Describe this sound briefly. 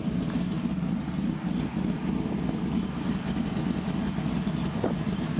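Ford SVT Lightning pickup's supercharged 5.4-litre V8 idling steadily, heard close to its tailpipes.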